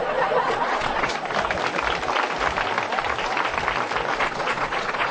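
Audience applauding: many hands clapping in a dense, steady patter that starts as the spoken verse ends.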